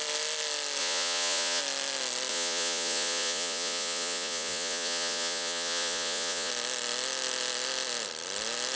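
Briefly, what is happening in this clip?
Pip model radial glow engine running, freshly fitted with new glow plugs.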